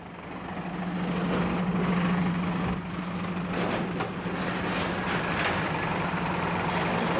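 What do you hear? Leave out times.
A heavy engine idling with a steady low hum over general machinery noise.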